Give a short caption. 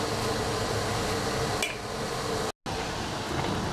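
Water boiling in a wok over a steady fan-like hum.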